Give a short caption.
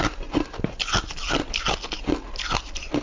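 Crushed ice being chewed.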